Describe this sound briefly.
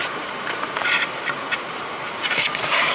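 Thick cardboard pages of a board book being turned by hand: several short scraping rustles.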